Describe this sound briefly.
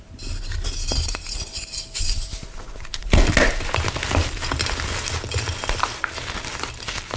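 Reformed gym chalk hearts crushed and crumbled by hand into loose chalk powder: dry crunching and crumbling, with sharp snaps as pieces break.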